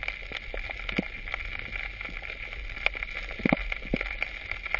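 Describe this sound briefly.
Underwater reef ambience picked up by a camera under water: a steady hiss with a constant crackle of short, sharp clicks scattered through it.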